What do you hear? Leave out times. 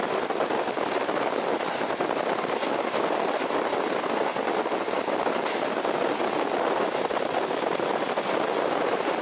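Running sound of a JNR KiHa 40 series diesel railcar heard inside the car at speed: a steady, dense noise of engine and wheels on rail, with fine crackle throughout.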